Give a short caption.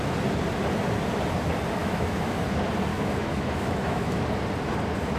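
Steady city ambience.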